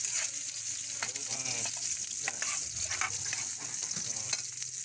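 Garlic and onion sizzling in hot cooking oil in a metal pan, stirred with a metal spatula that scrapes and clicks against the pan several times.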